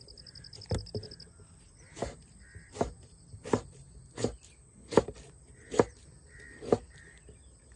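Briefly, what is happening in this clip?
Kitchen knife slicing tomatoes on a wooden cutting board.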